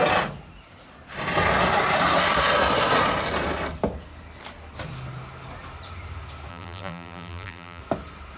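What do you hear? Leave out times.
A metal spoon clinking and scraping against a glass bowl as a thick sauce is stirred, in a quick run of sharp clinks.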